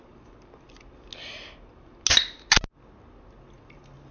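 Aluminium drink can being opened: the ring-pull snaps the seal with two sharp cracks about half a second apart, the second the louder. Near the end the drink is poured over ice into a glass with a faint fizz.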